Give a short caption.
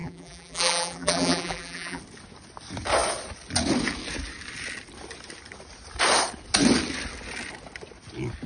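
Young pigs grunting as they crowd and eat at their feed bowls, a handful of short grunts spread through.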